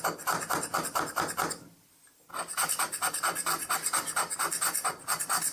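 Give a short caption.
Metal scraper taking heavy roughing cuts on the dovetail of a Schaublin 102 lathe compound slide, cutting real chips rather than dust. A fast run of rasping scraping strokes, broken by two short pauses.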